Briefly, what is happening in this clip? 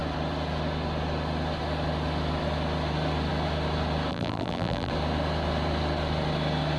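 Subcompact diesel tractor engine running steadily.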